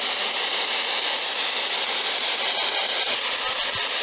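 Spirit box sweeping through radio stations: a loud, steady hiss of radio static. Near the end there is a brief change in the static that the ghost hunter takes for a voice saying "hello".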